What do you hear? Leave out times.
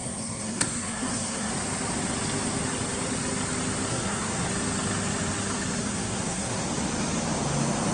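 Steady outdoor noise of wind buffeting the microphone over a low, even rumble.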